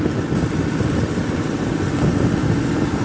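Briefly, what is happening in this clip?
Small engine of a handmade miniature MF 385 tractor running steadily, a fast even chugging with a steady drone.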